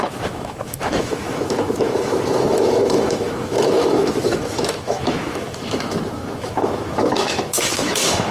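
Bolts being backed out of a motorcycle's plastic pannier mount plate with a hand tool: irregular metal clicks and clinks of the tool and the loose bolts. A few sharper clacks near the end as the plastic plate is pulled free of the frame.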